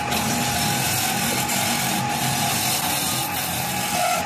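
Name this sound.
wood sanding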